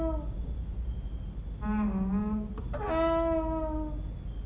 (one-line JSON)
{"title": "Mladinska, Maribor, Slovenia - late night creaky lullaby for cricket/13/part 1", "date": "2012-08-22 00:04:00", "description": "cricket outside, exercising creaking with wooden doors inside", "latitude": "46.56", "longitude": "15.65", "altitude": "285", "timezone": "Europe/Ljubljana"}